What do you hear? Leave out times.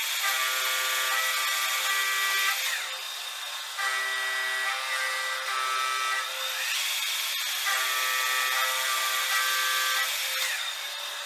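Metal-turning lathe running with its chuck spinning, a steady whir with a high whine.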